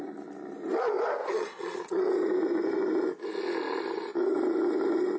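Gaddi dog (Himalayan sheepdog) growling in long drawn-out stretches, each about a second, about five in a row with short breaks between.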